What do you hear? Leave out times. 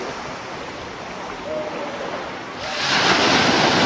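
Surf breaking and washing onto a beach, a steady rush that swells and fades, with louder stretches that start and stop abruptly.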